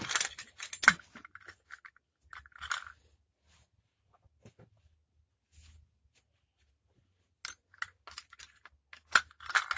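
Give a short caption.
Small metal parts of a brush cutter's blade mount and gearbox head clinking and tapping together as they are handled and fitted. The clicks are scattered.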